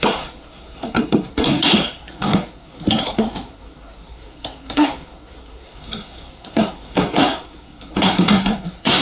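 Hard plastic clicking and knocking as a plastic rod stand is pushed and worked into its plastic mount on the side of a tackle box. The clicks come irregularly throughout, with one sharp loudest knock near the end.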